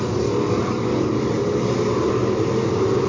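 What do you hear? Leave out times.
A pack of dirt-track hobby stock race cars lapping the oval, their engines running hard in a loud, steady drone with several overlapping pitches that waver as the cars pass.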